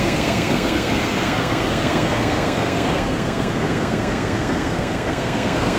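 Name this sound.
sea waves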